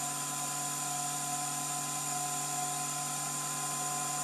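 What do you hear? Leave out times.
EMCO Unimat SL miniature lathe running, its small motor and belt-driven spindle turning a small brass workpiece in the collet chuck against a cutting tool.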